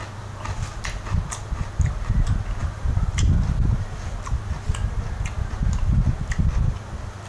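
Close-up eating sounds: a man chewing and sipping from a bowl, with many small wet mouth clicks and smacks and irregular low bumps, the loudest about halfway through.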